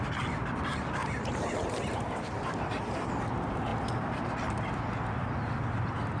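A boxer dog making a few short vocal sounds in the first two seconds, over steady background noise.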